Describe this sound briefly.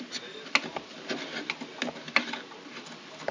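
Handling noises: irregular light clicks, taps and rubbing as a carbon-fibre part with a stainless wire pin is fitted by hand against a carbon-fibre hull.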